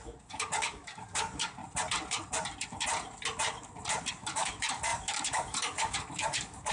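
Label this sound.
diesel engine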